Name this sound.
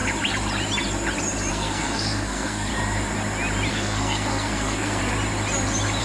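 birds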